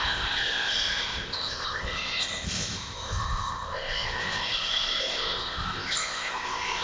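Volleyball rally in a gym: sneakers squeaking on the court floor in short high squeals, with players' voices and one sharp smack of the ball about two and a half seconds in.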